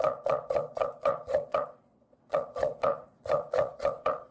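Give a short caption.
Kitchen knife chopping through beetroot on a wooden cutting board: two single cuts.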